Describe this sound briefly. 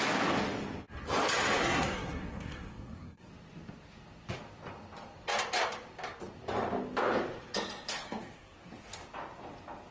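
Metal deck panels and fittings of a livestock trailer's folding deck being worked by hand: a series of clanks and bangs.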